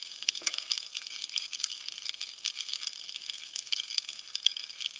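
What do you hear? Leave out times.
Underwater crackle of snapping shrimp: a dense, steady patter of tiny clicks.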